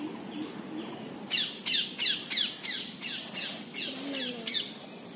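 A bird calling repeatedly: a fast run of short downward-sweeping squawks, about three a second, starting about one and a half seconds in.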